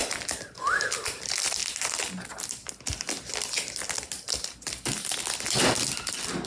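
Foil Pokémon booster pack wrapper crinkling and crackling irregularly in the hands as it is handled and worked at to get it open.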